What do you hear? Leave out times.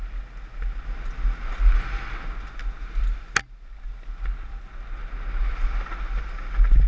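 Mountain bike descending a rough trail, heard from a camera on the bike or rider.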